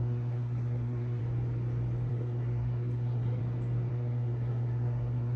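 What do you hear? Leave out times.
Steady low electric hum of a reef aquarium's water pump, with a constant hiss behind it and no change throughout.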